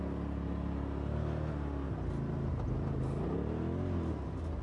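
Turbocharged Polaris RZR side-by-side engine running under way, heard from the cab. Its pitch holds steady, dips, then rises and falls again about three and a half seconds in as the throttle is worked.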